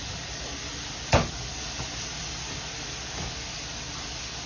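Ribeye steaks sizzling steadily in a pan preheated to about medium-high, just laid on to sear, with a single sharp knock about a second in.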